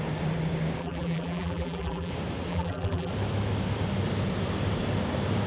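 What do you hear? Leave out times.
Boat engines droning steadily over a constant rushing of water and wind; the drone shifts in pitch a couple of times.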